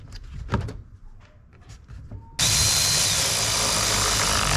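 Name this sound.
power ratchet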